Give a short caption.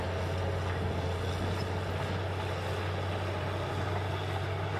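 Cat D5K2 low-ground-pressure bulldozer's diesel engine running steadily under load as the machine pushes dirt and climbs the pile, with the clatter of its steel tracks.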